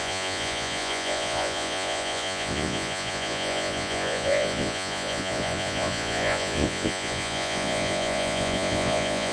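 A mobile crane truck's diesel engine idling steadily, with a few brief voices.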